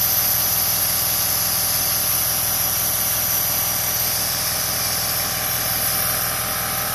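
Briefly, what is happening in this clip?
Compressor nebulizer running steadily during a treatment, a constant motor hum with a hiss of air through the medication cup.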